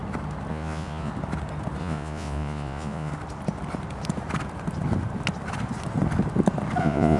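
A horse's hoofbeats thudding on the sand of a riding arena, an uneven run of soft thuds that gets louder in the second half. A held high call starts near the end.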